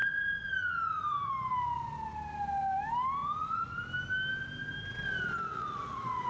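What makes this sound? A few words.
police siren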